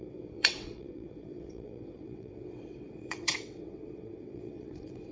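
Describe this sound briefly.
Scattered light clicks and taps of small plastic food picks and a plate being handled.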